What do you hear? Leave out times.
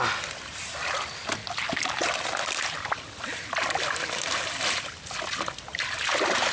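Water splashing and sloshing as hands tear apart a floating clump of water hyacinth in shallow river water, in irregular bursts.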